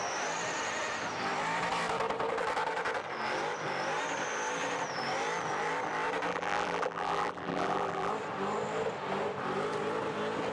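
Blown engine of a small hatchback held at high revs through a tyre-shredding burnout, with the tyres squealing in a wavering high tone. The engine briefly drops off and comes back twice about six and a half seconds in.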